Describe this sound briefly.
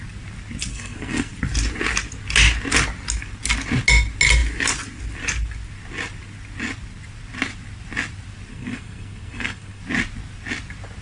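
Zucaritas frosted corn flakes in milk being crunched and chewed close to the microphone, with a metal spoon clinking and scraping in a glass bowl. The crunching comes in two spells.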